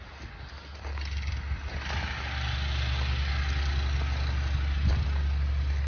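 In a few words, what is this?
snow sled engine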